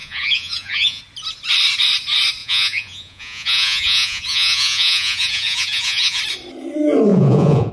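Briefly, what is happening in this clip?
Many small birds chattering in bouts with short pauses.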